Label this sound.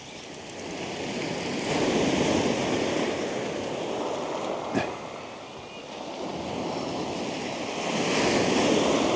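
waves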